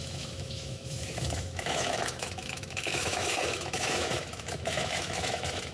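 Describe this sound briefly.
Thin plastic packaging crinkling and rustling as it is handled and pulled at while trying to open it.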